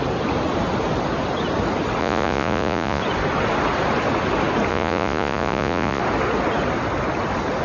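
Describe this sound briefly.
Ocean waves breaking and washing up the beach.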